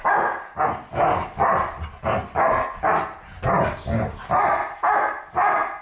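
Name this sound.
dog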